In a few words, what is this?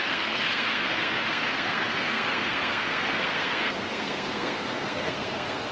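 river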